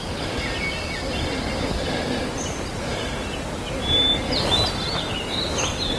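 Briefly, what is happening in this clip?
Songbirds of a dawn chorus calling faintly: many short, high chirps and whistles over a soft background hiss.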